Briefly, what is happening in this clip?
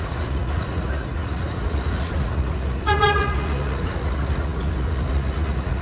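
R188 subway train approaching on an elevated curve.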